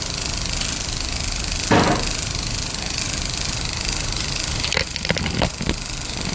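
A cat jumping up onto a wooden cabinet: a quick run of sharp knocks and claw clicks on the wood about four and a half seconds in, after a single soft thump about one and a half seconds in.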